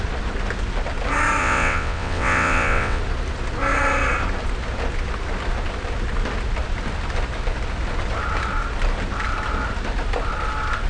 It's 5.30am and the pigeons are gone leaving the crows in charge this morning who are probably in the apple tree 20 paces away sheltering from this shower of rain.
MixPre 6 II with 2 x Sennheiser MKH 8020s well inside the garage door.
West Midlands, England, United Kingdom, 31 July 2021, 05:32